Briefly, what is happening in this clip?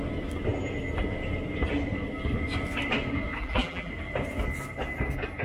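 Amsterdam metro train running on its rails: a steady low rumble with a thin, steady high whine and frequent sharp clicks and knocks from the wheels.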